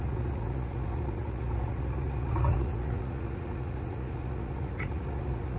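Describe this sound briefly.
A diesel engine running steadily at a low, even pitch, with several brief knocks and clanks through it.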